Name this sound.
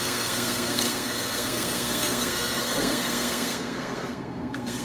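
welding arc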